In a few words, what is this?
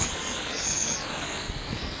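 river rapids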